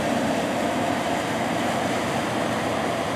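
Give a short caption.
New Holland CR8090 twin-rotor combine harvesting soybeans: its engine and machinery run loud and steady, with a faint hum over the noise.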